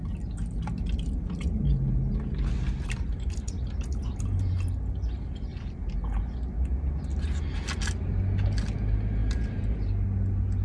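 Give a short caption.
Chewing of a person eating tacos, close to the microphone, with scattered short clicks and crinkles. A steady low rumble of the car's interior runs underneath.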